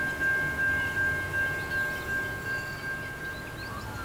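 Level crossing warning bell ringing in a steady, rapid pulse of a single high tone, fading out about three and a half seconds in, with faint birdsong.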